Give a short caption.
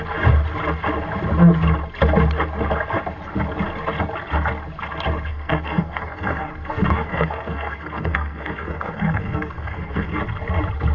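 Optimist sailing dinghy under way in choppy water: a steady noisy wash of water against the small hull, a low rumble and many irregular knocks and rattles.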